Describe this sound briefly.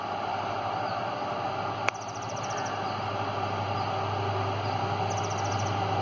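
Distant twin WDG4 diesel locomotives approaching with a train, a steady low hum slowly growing louder.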